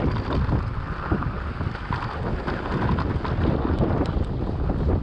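Wind buffeting the microphone over the rolling noise of mountain bike tyres on a dirt trail, with small clicks and rattles from the bike over the bumps.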